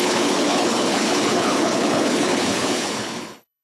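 200-ton electric arc furnace running with its arc lit: a loud, steady, dense roaring noise with no clear pitch. It cuts off suddenly near the end.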